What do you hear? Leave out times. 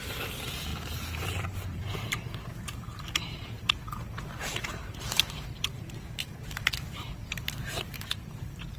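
A boy eating up close: peeling and crunching grilled tiger prawns and chewing, with many short sharp crunches.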